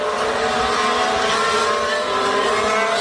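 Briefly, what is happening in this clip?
Several 2015 Formula One cars' 1.6-litre turbocharged V6 engines running together as they go by, their pitches shifting slowly over one another.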